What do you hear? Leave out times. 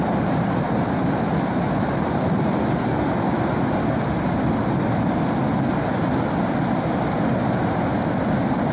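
Water rushing out through a small dam's spillway gates and churning into whitewater below.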